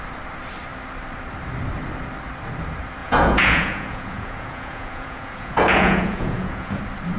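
Two sharp clacks of carom billiard balls being struck, about two and a half seconds apart, each ringing briefly, over steady hall background.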